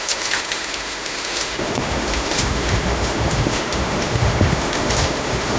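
Heavy, continuous rain falling: a steady even hiss full of fine drop ticks, with one sharper tap about one and a half seconds in.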